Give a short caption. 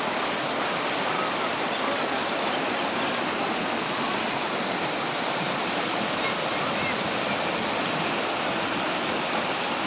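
Floodwater rushing and churning as it pours over a road and embankment: a steady, unbroken rush of water.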